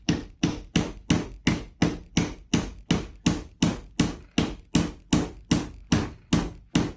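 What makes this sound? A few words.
hammer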